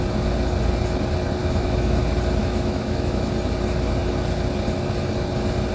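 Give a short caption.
Steady low rumble with a constant hum: background room noise, unchanging throughout, with no distinct handling or tool sounds.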